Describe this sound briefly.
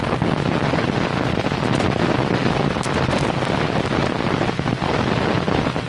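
Steady hiss of an old film soundtrack, dotted with many small clicks and pops of crackle.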